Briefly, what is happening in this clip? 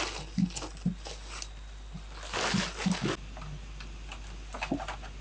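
Dry leaves rustling and crackling as they are handled and spread by hand, in irregular bursts with a few soft thumps.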